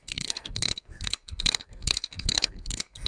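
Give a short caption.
Footfalls of a person hopping on one foot on an exercise mat.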